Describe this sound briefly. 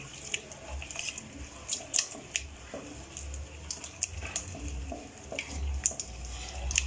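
A plastic spatula stirring a thick yogurt-and-spice marinade in a glass bowl: wet squelching with irregular light clicks and scrapes of the spatula against the glass.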